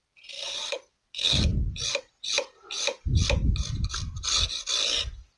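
Utility knife blade scraped along the edge of a circuit board's edge connector in a series of short strokes, about two a second. The edge is being smoothed into a bevel so it will not snag connector spring contacts.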